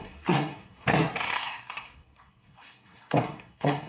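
An old Hitachi chainsaw powerhead being handled and shifted on a tiled floor: a series of sharp knocks and clunks, with a longer rattling scrape about a second in.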